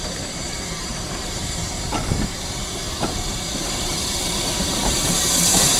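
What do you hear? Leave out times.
Passenger coaches rolling slowly past behind a small industrial steam tank engine, their wheels knocking now and then over the rail joints.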